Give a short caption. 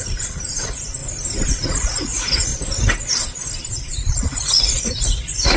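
Fabric rustling and swishing as a comforter is shaken out and spread over a mattress, in a handful of separate sweeps.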